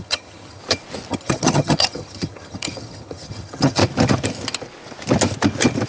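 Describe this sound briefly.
A fold-out rooftop tent being opened on a pickup: the metal ladder clacks and rattles as it is pulled down, and the tent canvas rustles as it unfolds. The sound comes in irregular bursts of clicks and rustling.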